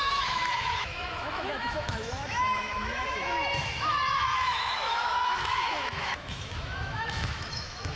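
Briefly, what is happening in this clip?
Volleyball rally in a large gym: overlapping voices of players and spectators calling out, echoing in the hall, with the sharp smacks of the ball being hit.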